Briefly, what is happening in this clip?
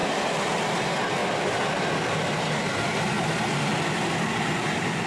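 Freight train of empty stake flat wagons passing, a steady rumble of wagon wheels on the rails.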